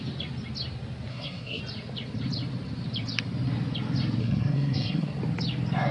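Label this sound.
bird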